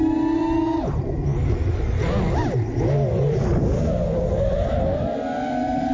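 FPV racing quadcopter's brushless motors and tri-blade props whining at a steady pitch, cut off abruptly about half a second in, then rising and falling unevenly for a few seconds as the throttle is worked through a roll, before settling back into a steady whine.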